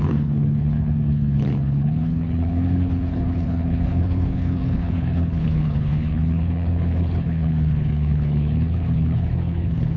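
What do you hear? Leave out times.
Quad bike (ATV) engine held on steady throttle under load as it crawls up out of a sand pit, its pitch wavering slightly.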